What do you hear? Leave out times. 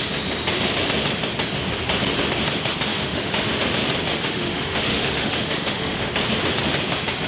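Loaded coal hopper cars of a CSX train rolling across railroad diamond crossings, their wheels clattering over the crossing frogs in a steady, unbroken run of passing cars.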